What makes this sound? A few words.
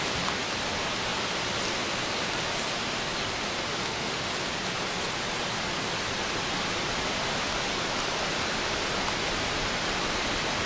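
wind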